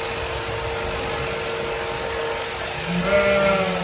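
Electric sheep-shearing handpiece running steadily as it clips the fleece off a lamb, a constant buzzing hum. About three seconds in a sheep gives one long bleat over it.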